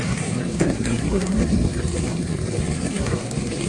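Boat motor running steadily at trolling speed, a low continuous hum.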